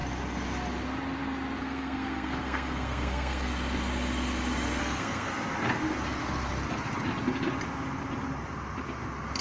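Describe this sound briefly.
Komatsu PC130 hydraulic excavator's diesel engine idling steadily.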